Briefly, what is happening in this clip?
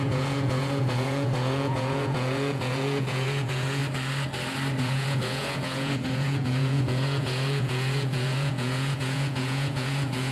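Holden VN Commodore wagon doing a burnout.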